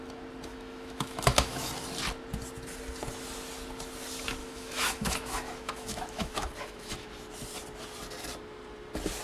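Hands handling a cardboard box and its packaging: rubbing, sliding and scraping with scattered sharp taps and clicks, the loudest about one and a half seconds in. A faint steady electrical hum sits underneath.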